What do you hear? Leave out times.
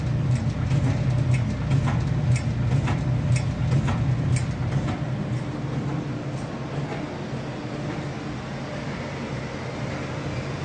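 Steady low machine hum.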